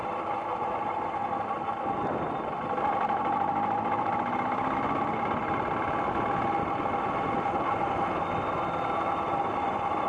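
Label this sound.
motorcycle engine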